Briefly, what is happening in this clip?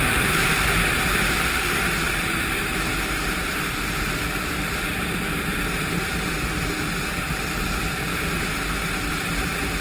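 Ski-Doo snowmobile's 1200 4-TEC three-cylinder four-stroke engine running at speed, mixed with wind rushing over the microphone.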